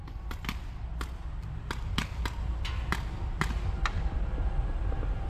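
Paintball markers firing during a game: a string of sharp, irregular pops, roughly three a second, over a low rumble.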